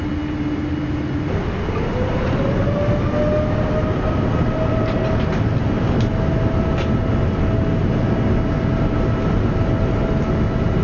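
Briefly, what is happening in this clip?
Jet engines of a Boeing 787 Dreamliner heard inside the cabin, spooling up over a steady rumble.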